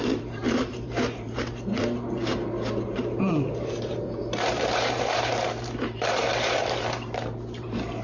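Metal spoon clicking and scraping inside a paper ice cream cup while the ice cream is scooped and eaten, with two longer rasping scrapes about four and six seconds in.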